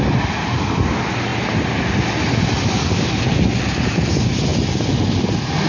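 Fire engine's diesel engine running steadily and loud as the truck pulls out of the station bay.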